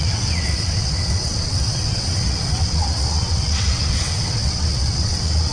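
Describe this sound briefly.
Steady high-pitched drone of insects in forest, with a few faint short chirps scattered through it over a low background rumble.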